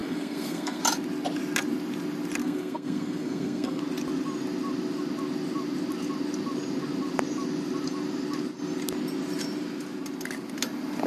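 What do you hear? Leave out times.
Metal tools clinking and tapping against a moped's frame and fittings while parts are bolted on, over a steady low hum.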